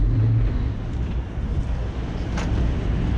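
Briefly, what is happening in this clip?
Boat's diesel engine running steadily at idle, a low rumble.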